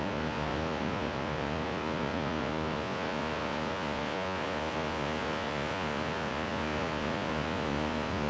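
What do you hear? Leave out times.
Steady roar of breaking ocean surf, an even rush with no distinct crashes.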